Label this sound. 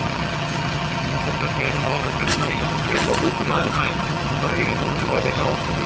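engine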